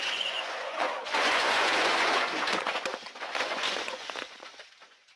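A rally car crashing: a sudden loud burst of noise about a second in, then a couple of seconds of crackling and clattering that fade away.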